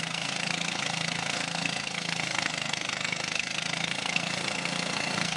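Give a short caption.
JB "Challenger" auto-feeding rice thresher running under load, its engine and threshing drum going steadily with a regular low throb as rice straw is fed through.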